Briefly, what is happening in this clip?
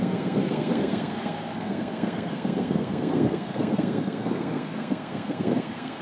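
Wind buffeting the microphone in uneven gusts, over a low rumble of street traffic.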